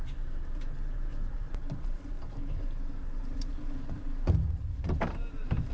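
A steady low mechanical hum. About four and a half seconds in it gives way to a heavy thud and then a few more thumps, footsteps on the boat's deck.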